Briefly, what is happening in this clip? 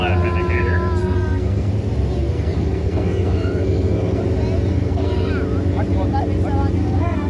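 Engines of several small open-wheel dirt-track race cars running steadily at low speed as the cars circle the track, a continuous low drone. Voices are heard faintly at times.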